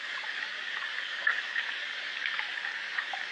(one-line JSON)
{"title": "Voverynė, Lithuania, lake underwater", "date": "2020-06-22 17:50:00", "description": "underwater sounds in the lake", "latitude": "55.54", "longitude": "25.62", "altitude": "152", "timezone": "Europe/Vilnius"}